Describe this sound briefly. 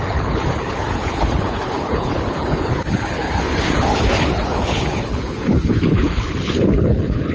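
Ocean surf and shallow wash running up the sand, heavily buffeted by wind on the phone's microphone.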